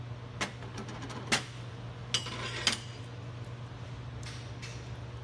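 Thin steel shims and steel discs clinking and knocking against each other and the metal workbench as they are picked up and set in place. There are a few sharp clicks, the loudest about a second in, and a short jingling clatter around the middle, over a steady low hum.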